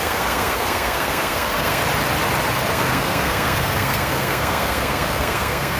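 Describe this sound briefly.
Steady rain falling on the tarp overhead, a dense even hiss.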